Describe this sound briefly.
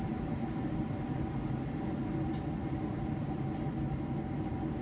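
Cabin noise of a Boeing 747-400 in flight, heard from a window seat over the wing: a steady, loud rush of airflow with the engines' constant low hum underneath.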